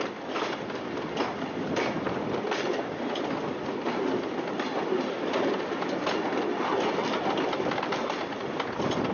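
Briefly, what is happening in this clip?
Running noise of a goods brake van at the rear of a moving freight train: a steady rumble and rattle, with sharp irregular clicks of the wheels over rail joints and pointwork.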